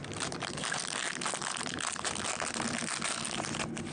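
A foil trading-card pack wrapper being torn open and crinkled by hand, a dense run of irregular crackles that is loudest in the middle.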